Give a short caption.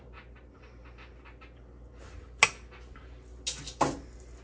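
Kitchen handling noise: scattered light clicks and clinks of a utensil against a mixing bowl as a sticky sausage mixture is worked.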